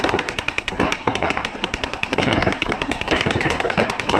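Paintball markers firing in rapid streams, a fast crackle of about a dozen shots a second.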